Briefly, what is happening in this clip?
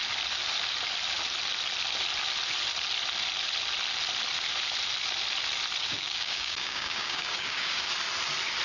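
Peeled shrimp frying in hot cooking oil: a steady, loud sizzle.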